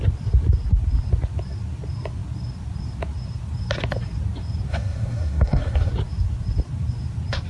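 A cricket chirping steadily, high-pitched, about three short chirps a second, over a low rumble. A few sharp knocks stand out near the start and a pair more about two-thirds of the way through.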